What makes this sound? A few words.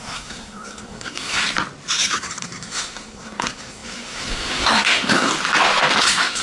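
footsteps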